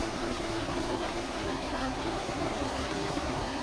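Steady rushing of a mountain river running over rocks and rapids.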